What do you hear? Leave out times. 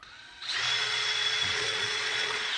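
A cordless DeWalt drill runs at full speed with a steady whine, boring holes through a golf cart roof.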